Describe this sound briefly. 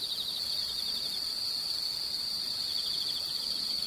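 Japanese bell crickets (suzumushi) singing faintly: a steady high ringing trill.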